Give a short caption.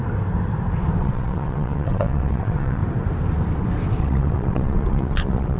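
Steady wind buffeting the microphone over choppy water lapping around a kayak, with a few faint clicks and knocks scattered through.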